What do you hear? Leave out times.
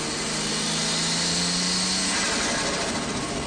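Nissan RB25DET Neo turbocharged 2.5-litre straight-six, heard from inside the engine bay while the car accelerates through the gears. The engine note climbs in pitch in several pulls, each broken by a drop at a gear change, with stretches of steadier cruising between them. Strong turbo and intake hiss rides over the hardest pulls.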